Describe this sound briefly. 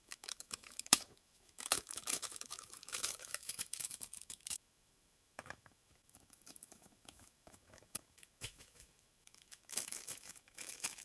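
Plastic packaging crinkling and rustling as it is handled and torn open.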